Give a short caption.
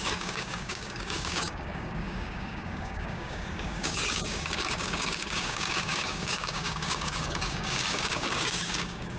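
Brown paper takeout bag rustling and crinkling as a hand rummages inside it, in three bouts of crackling with short pauses between, over a low steady hum.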